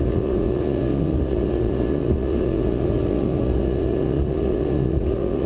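Volvo Penta V8-270 sterndrive engine running steadily with the boat planing under way. Its drone holds one even pitch, heard from inside the cabin over the rush of water along the hull.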